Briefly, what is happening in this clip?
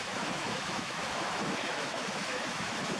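Steady rushing noise of harbour water and wind at a moored ferry's side, an even hiss with no clear engine note or separate knocks.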